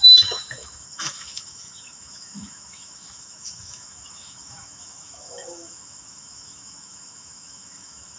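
Crickets trilling faintly and steadily in a high, even tone. About half a second in there is one brief, loud, sharp sound with a short high ring.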